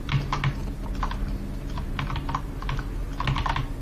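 Computer keyboard keys and mouse buttons clicking in short, irregular clusters over a faint low hum.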